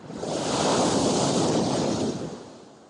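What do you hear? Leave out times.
Sea surf on a shingle beach, with a wave crashing against a concrete pier footing.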